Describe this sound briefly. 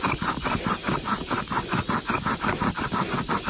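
Bow drill in use: a wooden spindle, driven by a bow strung with wild dogbane cordage, spins against the hearth board, making a rhythmic squeaking, grinding rub with each back-and-forth stroke. It is the friction that builds heat toward an ember.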